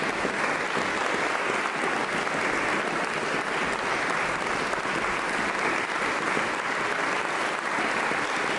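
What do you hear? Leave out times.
Audience applauding steadily, many hands clapping at once.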